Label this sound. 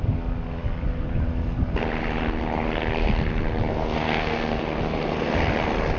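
aircraft engine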